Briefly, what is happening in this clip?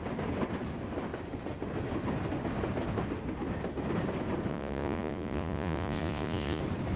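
Freight cars of a mixed freight train (covered hoppers and tank cars) rolling past close by: a steady rumble of steel wheels on rail with rhythmic clickety-clack over the rail joints.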